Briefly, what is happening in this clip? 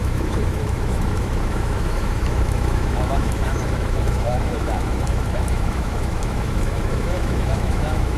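Light airplane's engine and propeller drone heard inside the cabin, steady throughout.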